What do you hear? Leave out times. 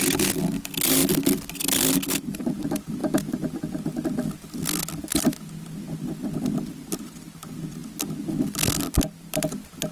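Hand-cut dovetail work in a softwood board.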